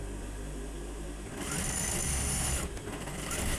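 Industrial lockstitch sewing machine stitching a seam: a steady low motor hum, then the needle running fast for about a second, followed by a shorter second burst near the end.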